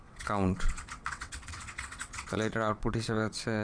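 Typing on a computer keyboard: a quick run of key clicks as a line of code is entered.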